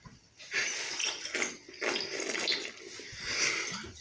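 Water swirling in a glass bottle and being slurped from its mouth in uneven spurts, starting about a second in, as a vortex drink is tried and fails.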